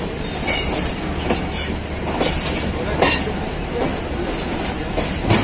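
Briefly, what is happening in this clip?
Passenger train coach wheels rolling over rail joints and points as the train pulls out, heard close from an open coach door: a steady low rumble with irregular clanks and clicks.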